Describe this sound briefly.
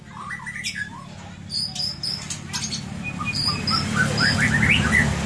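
White-rumped shamas singing in cages: quick runs of short chirps and high whistled notes.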